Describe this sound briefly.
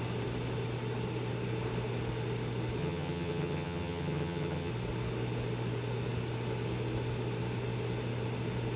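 A steady low mechanical hum with an even hiss while a pot of instant ramyeon boils.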